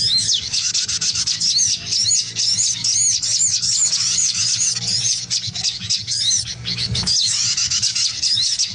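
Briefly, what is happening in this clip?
A dense, layered chorus of songbird calls from a bird-lure mix: sooty-headed bulbuls chattering noisily among sunbird and prinia calls, with rapid high chirps and trills throughout.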